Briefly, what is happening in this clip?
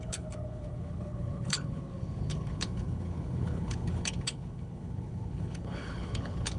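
Sharp, irregular metal clicks of a hand wrench on the valve-body bolts of a 44RE automatic transmission as they are snugged down, over a steady low hum.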